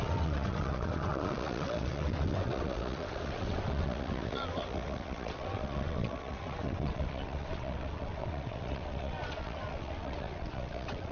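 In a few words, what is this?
wind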